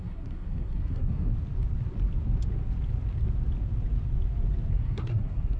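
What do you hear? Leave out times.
Car driving on rain-soaked city streets in heavy rain, heard from inside the cabin. A steady low rumble of tyres and engine runs under the hiss and patter of rain on the windshield.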